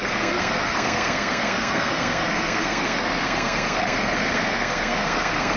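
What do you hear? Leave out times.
Steady rushing of flowing and falling water from a waterfall and its stream.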